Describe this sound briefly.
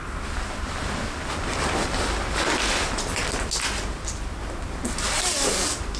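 A duvet in its cotton cover being pulled and handled.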